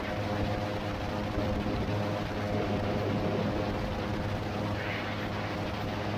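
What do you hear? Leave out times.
AutoGyro MTOSport gyroplane in cruising flight. The engine and pusher propeller hold a steady drone under a broad rush of wind across the open cockpit, and the wind swells briefly now and then.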